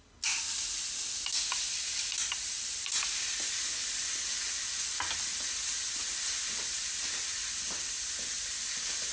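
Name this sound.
spray gun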